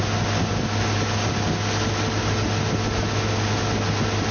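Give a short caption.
Motorboat engine running at a steady pitch under heavy wind buffeting on the microphone and rushing water.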